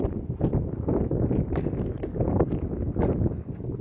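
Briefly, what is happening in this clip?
Wind buffeting the microphone.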